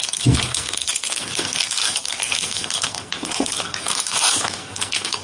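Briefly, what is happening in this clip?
A plastic cookie wrapper being torn open and peeled back by hand.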